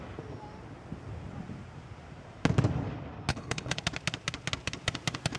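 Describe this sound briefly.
Fireworks display going off.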